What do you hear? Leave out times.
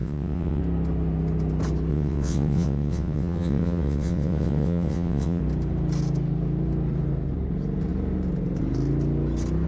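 Side-by-side UTV engine running at crawling speed on a rough trail.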